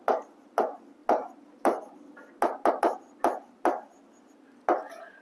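Stylus tapping on the glass screen of an interactive smart board as words are handwritten: about a dozen sharp taps at an irregular pace, roughly two a second.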